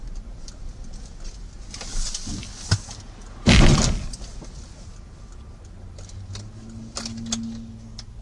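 Car collision heard from inside the dashcam car: a single loud crash of the impact about three and a half seconds in, fading within half a second, over the steady hum of the car on the road. A short rushing hiss with a couple of light knocks comes just before the crash.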